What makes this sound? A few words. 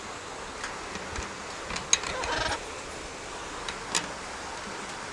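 parrot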